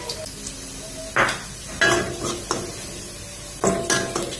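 Garlic frying in oil in a wok, a soft sizzle, with a metal utensil knocking against the wok about five times, each knock ringing briefly.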